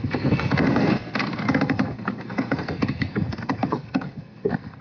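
Baitcasting reel being cranked during a retrieve: a rapid run of clicks and ticks, densest in the first half and thinning out near the end, over wind on the microphone.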